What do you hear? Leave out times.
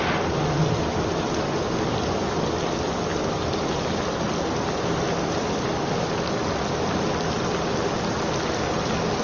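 A freshly baked cheddar-and-Cheetos cheese crisp sizzling on its hot baking sheet.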